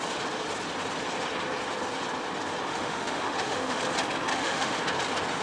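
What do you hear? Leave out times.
Railway wagon wheels rolling over the track with a steady rumble and quick clickety-clack clicks over rail joints: a train running past.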